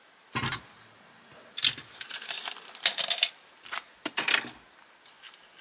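A die-cast model car and its plastic chassis being handled on a work mat: several separate knocks and clicks, with short clusters of light rattling from small metal and plastic parts.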